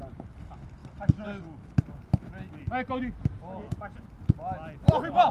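Footballs being kicked in a passing drill on a grass pitch: sharp, irregular thuds about once a second. Players shout between the kicks, loudest near the end.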